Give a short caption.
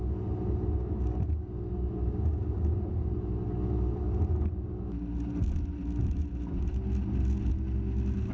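A bass boat's outboard motor running steadily under way.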